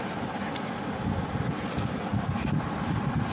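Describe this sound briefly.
A cardboard box of sparklers being handled and opened, its paper and plastic wrapping crinkling, with scattered scrapes and clicks.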